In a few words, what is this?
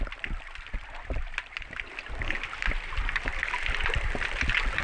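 water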